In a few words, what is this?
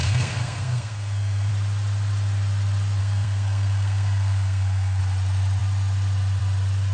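car engine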